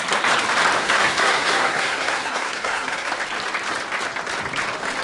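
Studio audience applauding, starting suddenly, loudest in the first second or two, then settling into steady clapping.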